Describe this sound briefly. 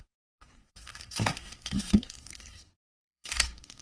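Foil wrapper of a Topps Inception trading-card pack being torn open and crinkled by hand, in three bursts of tearing and crinkling with sharp crackles.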